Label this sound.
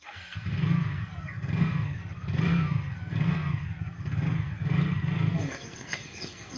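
engine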